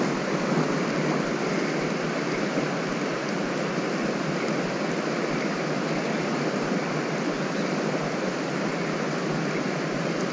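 Steady, quiet rush of flowing creek water.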